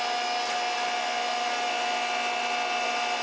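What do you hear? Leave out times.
Swiffer Vac cordless stick vacuum running, its small motor giving a steady whine made of several held tones over a rushing hiss.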